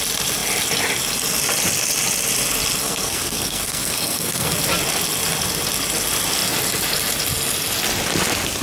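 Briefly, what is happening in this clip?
Food frying in hot oil in a pan over a gas flame: a steady sizzle.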